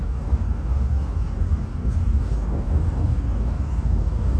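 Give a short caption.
Caltrain passenger train running along the line: a steady low rumble of wheels and running gear, with a few faint clicks.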